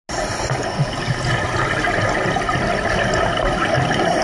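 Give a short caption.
Muffled underwater bubbling and rushing from scuba divers' breathing, swelling and fading unevenly.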